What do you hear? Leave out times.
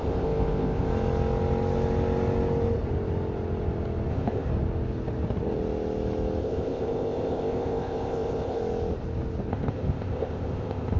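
KTM 990 Super Duke's 999 cc V-twin under way, heard from the rider's seat. The revs climb in each gear, with short breaks at the gear changes, and ease off and fall a few times. Wind rushes steadily across the microphone.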